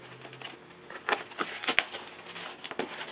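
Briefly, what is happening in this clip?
A cardboard shipping box being opened by hand: irregular clicks, scrapes and rustles of tape and cardboard, over a faint steady hum.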